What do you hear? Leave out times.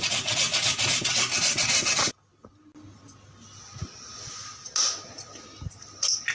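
Potato grated on a flat metal grater.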